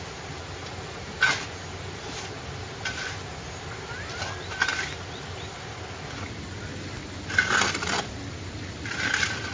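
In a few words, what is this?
knocking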